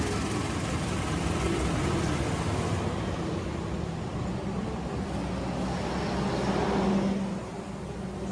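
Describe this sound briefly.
Diesel locomotive pulling a passenger train into the platform, its engine running with a steady low drone that grows loudest as the locomotive passes.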